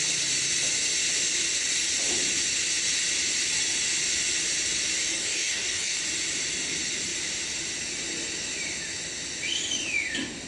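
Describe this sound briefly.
Compressed air venting from the air-brake system of a train of rail-carrying flatcars.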